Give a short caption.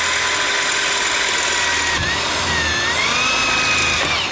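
Corded electric drill boring through an aluminium ladder channel: a steady whine that dips in pitch as the bit bites.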